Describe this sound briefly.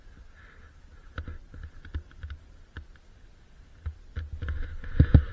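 Skis shifting and scraping in snow.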